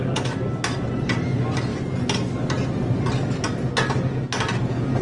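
Filet mignon sizzling in oil in a frying pan, with a metal fork and spoon repeatedly clicking and scraping against the pan as the meat is worked.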